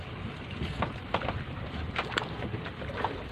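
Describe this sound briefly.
Steady low rumble of wind and water around a small fishing boat at sea, with a few scattered light clicks and knocks.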